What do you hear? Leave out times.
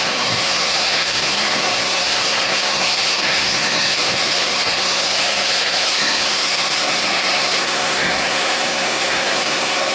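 Airlessco HSS 9000 hydraulic airless sprayer running while its gun sprays gypsum skim coat.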